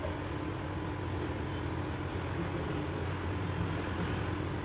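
A steady low mechanical hum that holds even throughout.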